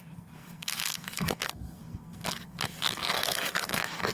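Plastic blind-pack packet crinkling as it is cut open along the side with scissors and handled, in short irregular crackles that start about a second in and grow denser toward the end.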